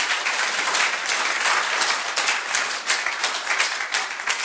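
Audience applauding in a lecture hall: a steady patter of many hands clapping, thinning out just after the end.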